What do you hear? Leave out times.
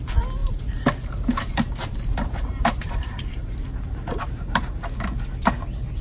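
Irregular light clicks and small metallic jingles from dogs moving on a concrete patio: claws tapping on the concrete and collar tags jingling, over a low steady background rumble.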